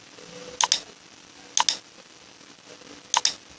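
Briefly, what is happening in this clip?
Computer mouse clicks.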